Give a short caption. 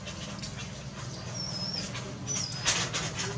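Chickens clucking and small birds chirping in short high calls, with a few light clicks of a spoon against a plate and a steady low hum underneath.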